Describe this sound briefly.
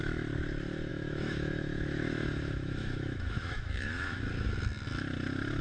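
Racing ATV engine revving up and down under hard throttle, its pitch rising and falling and cutting off sharply a few times, with clattering and scraping from the machine running over rough trail.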